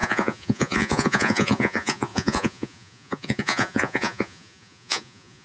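Typing on a computer keyboard: a fast run of keystrokes for about three seconds, a short pause, a shorter burst of keys, and one last tap near the end.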